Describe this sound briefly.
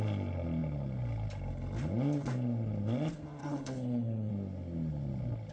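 Porsche Panamera 4S's 2.9-litre twin-turbo V6 through its sport exhaust, revved while parked: four quick blips that rise and fall back to idle.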